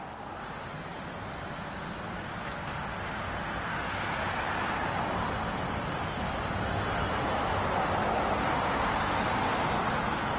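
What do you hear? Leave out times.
City avenue traffic.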